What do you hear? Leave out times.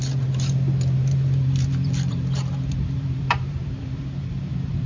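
Ratchet wrench clicking quickly as a bolt is turned out.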